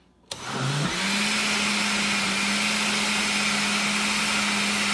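Countertop blender switched on with a click about half a second in. Its motor spins up within about half a second and then runs at a steady high speed, blending a pitcher of liquid flan batter.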